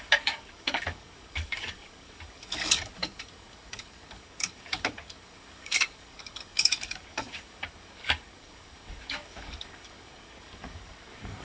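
A metal step stool set down with a knock, then irregular light clicks and clacks of clothes hangers handled on a closet rod overhead.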